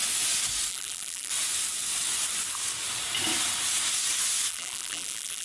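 Marinated thin-sliced beef (bulgogi) sizzling on a hot perforated grill pan while it is spread around by hand, with a couple of light knocks near the middle and end.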